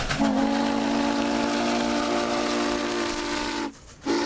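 Steam whistle of Norfolk and Western J-class 4-8-4 No. 611, blowing a long steady blast of several notes at once over a hiss of steam. It breaks off briefly near the end, then sounds again.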